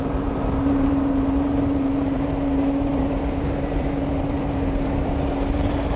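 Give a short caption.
Cars driving at highway speed, heard from inside a moving car: a steady engine drone over road noise.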